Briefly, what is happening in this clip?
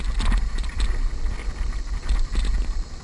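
Mountain bike descending a rough dirt trail: the bike rattles and clatters with many sharp clicks and knocks as the tyres run over ruts and loose dirt, over a constant low rumble.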